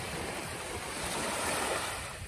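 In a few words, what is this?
ocean waves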